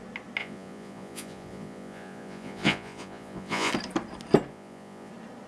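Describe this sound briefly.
Steel bra underwire being bent over in a bench vise: scattered small metallic clicks and ticks.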